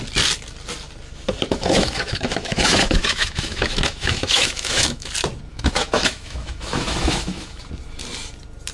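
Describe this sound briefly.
Shrink wrap and foil trading-card pack wrappers being torn open and crinkled by hand.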